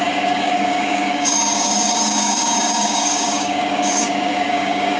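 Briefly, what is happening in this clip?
JIB W0903X wood lathe running with a steady motor hum while a cutter in a ball-turning jig scrapes into the spinning wood, hollowing out the inside of a cup shape.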